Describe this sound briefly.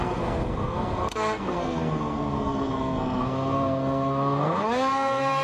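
800cc two-stroke mountain snowmobile engine running under the rider, its pitch climbing and falling with the throttle.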